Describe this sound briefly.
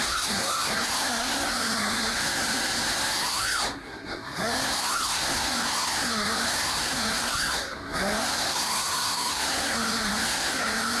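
FPV racing drone's brushless motors and propellers whining loudly, the pitch constantly rising and falling with throttle.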